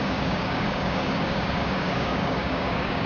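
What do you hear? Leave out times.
Steady cockpit noise of a private jet in flight: an even, unbroken rush of air with a low hum underneath.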